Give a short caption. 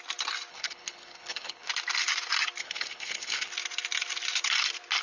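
Hands handling computer power supply cables, plastic connectors and the metal case while swapping a power supply.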